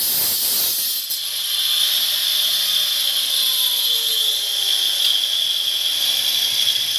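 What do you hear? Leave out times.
Handheld angle grinder with a thin cutting disc running with a high whine, cutting a gold-coloured tile trim strip with a harsh hiss.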